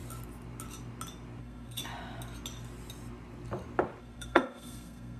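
Chopsticks and a metal spoon clinking and scraping against ceramic noodle bowls, with two sharper clinks about four and four and a half seconds in.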